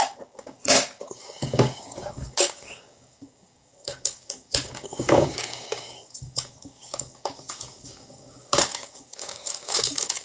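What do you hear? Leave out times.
Cellophane shrink wrap being torn and peeled off a small metal card tin, crinkling and crackling in irregular bursts.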